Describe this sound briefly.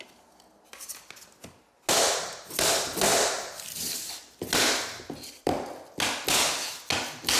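A claw hammer tapping a plastic tapping block against the edge of a vinyl plank, driving the click-lock joint closed so the seam snaps into place.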